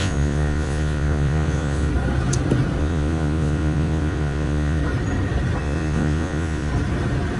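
Steady low rumble of indoor room noise, with a few faint clicks.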